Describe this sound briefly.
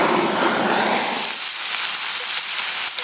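Beef steak sizzling loudly in a hot cast-iron frying pan over a campfire.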